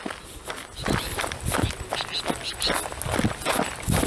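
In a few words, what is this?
footsteps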